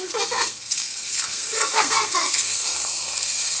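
Water from a garden hose pouring and splashing over a man's head and body, a steady spray hiss. A person's voice cuts in twice, briefly.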